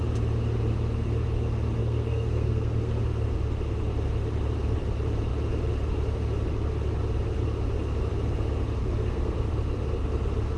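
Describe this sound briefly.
Single-engine light airplane's piston engine and propeller droning steadily in flight, loud and unchanging.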